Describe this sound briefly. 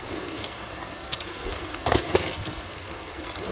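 A thin trickle of water running off algae on a stone wall and falling into a man's mouth as he drinks from it, with a few short mouth sounds.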